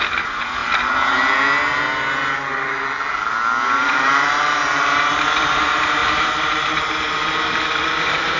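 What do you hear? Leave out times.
Several 50 cc Kymco racing scooters running flat out in a pack, close up from a helmet camera. Their engine notes rise and fall as the riders ease off for corners and open the throttle again, several pitches overlapping as they race side by side.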